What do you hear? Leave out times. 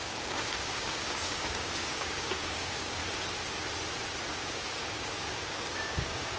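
Steady rain falling, with scattered individual drips.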